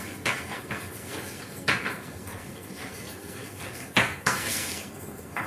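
Chalk tapping and scraping on a chalkboard during handwriting: a string of short taps and scratches, the loudest about two and four seconds in.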